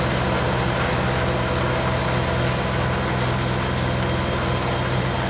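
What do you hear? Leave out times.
Vehicle engine running steadily at a constant idle, a low even drone.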